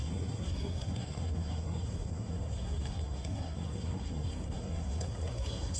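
Steady low outdoor rumble, with one short, shrill high-pitched squeak near the end.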